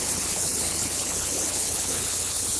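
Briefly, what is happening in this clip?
Steady hiss of threshed pigeon pea grain pouring from a Preet 849 combine harvester's unloading spout onto a heap on a tarpaulin, with the combine running underneath.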